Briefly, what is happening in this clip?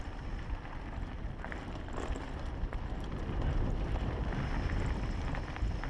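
Wind buffeting a GoPro's microphone on a moving mountain bike, with scattered clicks and rattles from the bike over rough trail.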